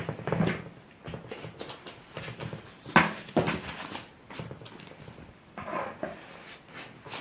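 Silicone pastry brush dabbing sauce onto crumpled yufka sheets in a baking tray: irregular soft taps and crinkling of the pastry, with one sharper tap a little under three seconds in.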